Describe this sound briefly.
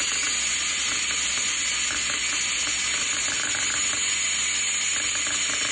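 A cordless DeWalt drill runs at full speed, spinning a wooden spoon that whips egg whites in a glass bowl. It makes a steady hissing whine, with scattered light ticks and rattles.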